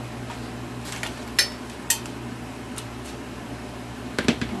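A few light clicks and clatters of hand tools and a coiled plastic air hose being handled on a workbench, over a steady low hum. The sharpest clicks come about one and a half seconds in, with a small cluster later on.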